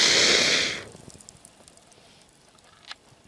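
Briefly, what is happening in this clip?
A person blowing hard on glowing campfire coals.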